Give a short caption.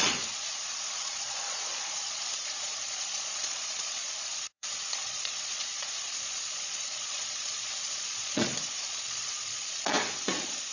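Chopped onion and garlic sizzling steadily in hot oil in a stainless steel pot.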